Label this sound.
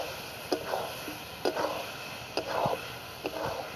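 spatula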